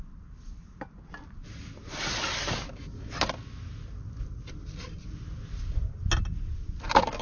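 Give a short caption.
Camping and coffee gear being handled at an open car tailgate: scattered clinks and knocks of small metal and plastic items set down.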